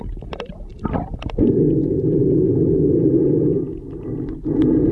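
Muffled underwater sound picked up by a camera in its waterproof housing: a few sharp clicks, then a low, steady rumbling water noise that dips briefly and comes back near the end.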